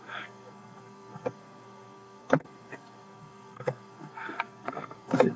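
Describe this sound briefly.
Occasional keystrokes and clicks on a computer keyboard and mouse, scattered and irregular, over a steady faint hum.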